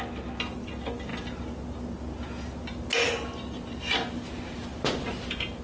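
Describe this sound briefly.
Scattered metal clinks and clanks of steel parts and a hand clamp being handled on a metal workbench.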